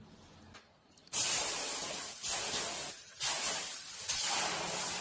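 Freshly poured metal casting in a sand mould hissing loudly with steam. The hiss starts suddenly about a second in and runs on with brief dips.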